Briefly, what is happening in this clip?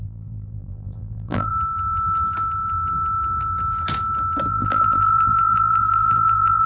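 Fisher-Price Linkimals turtle toy in its test mode.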